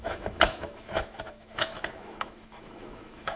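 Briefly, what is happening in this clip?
Light, irregular clicks, taps and scrapes of a plastic security camera being fitted and twisted onto its mounting bracket by hand.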